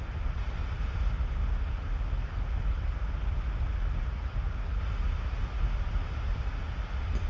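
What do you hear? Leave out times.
Steady low rumble of background noise from an open microphone on a video call.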